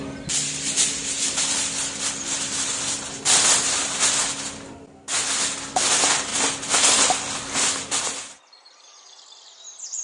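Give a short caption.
Parchment paper and aluminium foil crinkling and rustling as they are handled and tucked over a glass baking dish.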